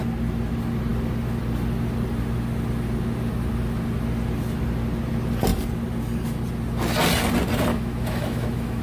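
Steady low mechanical hum from shop equipment. Partway through, a new aluminium heater core is handled on the workbench: one sharp knock about halfway, then a short rustle a second or so later.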